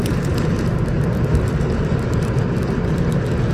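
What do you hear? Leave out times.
Steady low mechanical drone, unchanging throughout.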